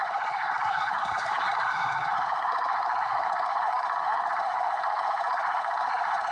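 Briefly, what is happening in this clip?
Sirens of several police vehicles wailing at once, their rising and falling tones overlapping in a continuous, steady wall of sound.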